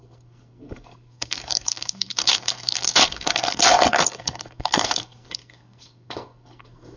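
Plastic wrapper of a trading card pack being torn open and crinkled by hand, a burst of crackling that runs for about four seconds and then stops, leaving a few faint ticks as the cards are handled.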